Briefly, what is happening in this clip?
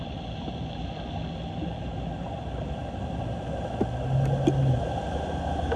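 Steady rush of floodwater draining down a storm drain in a whirlpool, with rain falling on the flooded road.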